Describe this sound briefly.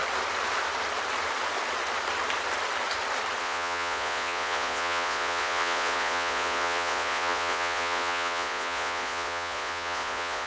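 Steady rain falling on a Perspex (clear acrylic sheet) shed roof: a dense, even patter of drops with scattered sharper single drop hits.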